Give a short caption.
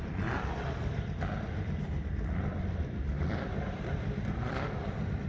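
Drag race cars' engines running, a steady low drone with a few short revs rising and falling in pitch.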